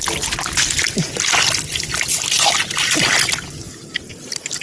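Hands splashing and sloshing through shallow muddy paddy water in quick, irregular splashes that die down near the end.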